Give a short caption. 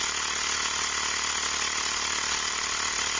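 Xiaomi Mi portable electric air compressor running steadily as it inflates a motorcycle tyre.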